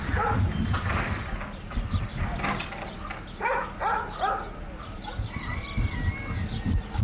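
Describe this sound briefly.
Short animal calls, repeated in a few quick clusters, over low thumps and rumble.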